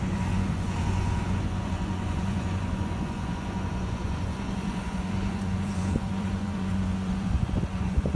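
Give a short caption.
CAT 428F backhoe loader's diesel engine running under load while the backhoe works, with a few knocks.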